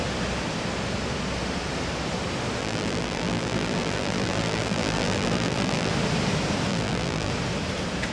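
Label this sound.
waterfall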